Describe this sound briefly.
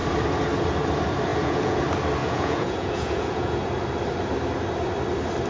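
Steady roar of a glass hot shop's furnace and glory hole burners.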